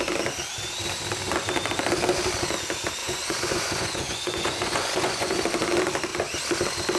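Cordless drill running a long five-sided-shaft mixing paddle through drywall mud in a metal mud pan. The motor whine wavers up and down with the load, over a rapid clatter of the paddle beating against the side of the pan, a little more noisy than the other mixers.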